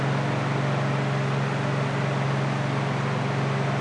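Steady whoosh and low hum of the box fans set into the paint booth's plastic walls, running without change.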